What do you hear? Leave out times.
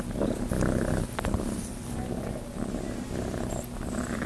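Tabby kitten purring steadily, right up close, while it nuzzles in looking to nurse.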